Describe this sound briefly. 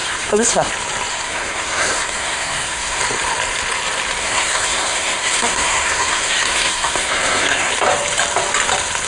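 Veal paupiettes frying in a stainless steel pot, a steady hiss, as they are turned one by one. Now and then a sharp click of the tongs against the pot.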